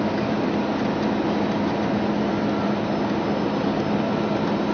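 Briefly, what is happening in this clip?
Steady cabin noise of a jet airliner on final approach, heard inside the cabin by the wing: engine and airflow drone with a low hum and a few faint steady tones, unchanging until just before touchdown.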